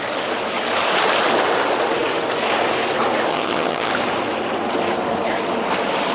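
Sea surf washing against a rocky seawall, a steady rush of water that swells slightly about half a second in.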